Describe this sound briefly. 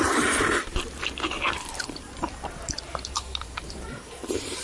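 Eating with the fingers from steel plates: fingers mixing and scooping food against the metal, with clicks and chewing, over a low steady hum.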